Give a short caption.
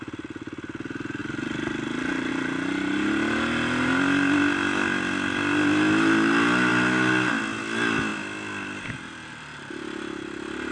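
Dirt bike engine running under way, its pitch rising and falling as the throttle is opened and closed.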